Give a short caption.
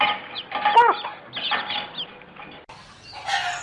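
A cluster of mallard ducklings peeping continuously in quick, short, falling chirps.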